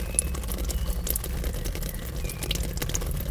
cologne, mainzerstrasse 71 HH, wasser im hof
soundmap cologne/ nrw
hinterhof atmosphäre mittags, wasser läuft in regentonne
project: social ambiences/ listen to the people - in & outdoor nearfield recordings